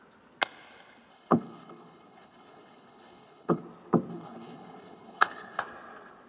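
Sparse knocks and taps from the show's percussion soundtrack, built from recordings of hands knocking on the palace's windows, walls and rain gutters. Six separate hits: some dull and low, others bright with a short metallic or glassy ring, the last two paired.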